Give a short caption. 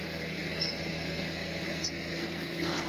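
Crawler bulldozer working: its diesel engine runs steadily under load while its steel tracks clatter, and the engine note shifts in pitch several times.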